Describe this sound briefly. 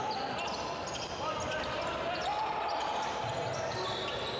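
Basketball game in an arena: ball bouncing and crowd voices chanting and shouting throughout.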